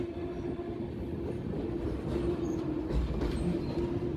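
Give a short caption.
Passenger train coaches running over the rails, heard from the coach door: a steady rumble with frequent sharp clicks of the wheels over the track.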